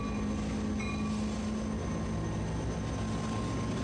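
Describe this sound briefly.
Diesel locomotives running slowly past at close range, their engines' heavy drone growing louder as they come alongside.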